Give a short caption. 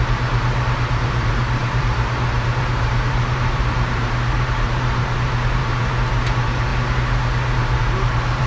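Steady cockpit noise of a jet in level cruise flight: an even rush with a steady low hum and a faint steady higher tone.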